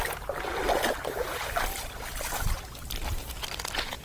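Small waves lapping and washing over a pebble shore, uneven and splashy, with wind buffeting the microphone.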